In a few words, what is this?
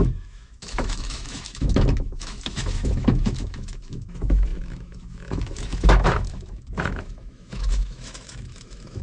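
tractor seat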